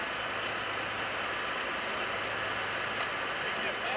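Steady low engine hum, typical of a fire engine's pump running, under a constant hiss from the hose jets and the burning roof, with one sharp crack about three seconds in.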